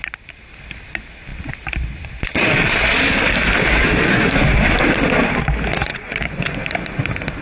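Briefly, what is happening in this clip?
Thunder from a very close lightning strike.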